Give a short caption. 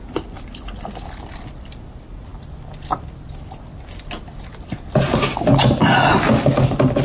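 Thin disposable plastic gloves crinkling and rustling as they are peeled off greasy hands.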